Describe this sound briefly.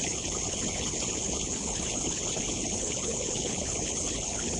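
Steady trickling and flowing of water in a small ditch, an even hiss with no breaks.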